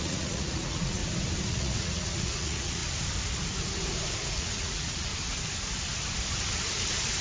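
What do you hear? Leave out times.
Steady outdoor city ambience by a canal.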